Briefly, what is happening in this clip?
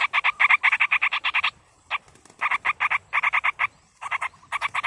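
Animal calls.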